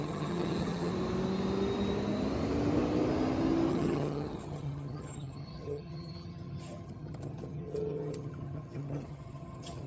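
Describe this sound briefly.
Lodal EVO garbage truck's diesel engine revving up and down several times.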